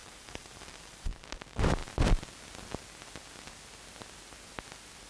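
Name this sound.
film noise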